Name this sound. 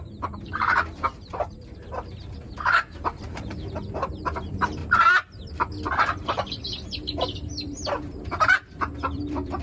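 chicken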